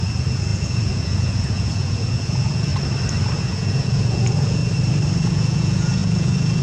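Outdoor ambience: a steady, high insect drone, two thin unbroken tones, over a louder low rumble that swells a little in the second half.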